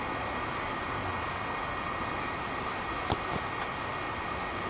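A football kicked once, a single sharp thud about three seconds in, over a steady outdoor background hum. Near the end a louder, steady high-pitched whine with hiss starts and keeps going.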